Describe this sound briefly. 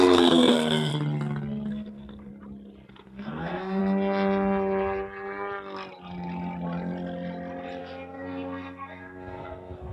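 Engine of a radio-controlled Yak 54 aerobatic model plane in flight, with a pitch that keeps changing.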